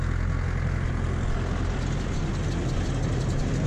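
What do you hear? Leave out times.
Tractor engine running steadily while it pulls and drives a SIPMA PS 1312 Power Cut baler through the PTO shaft during hay baling.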